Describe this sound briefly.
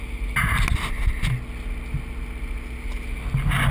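Muffled water noise and a low steady rumble from the boat, heard through a camera held under water.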